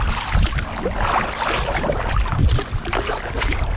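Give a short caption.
Sea kayak being paddled.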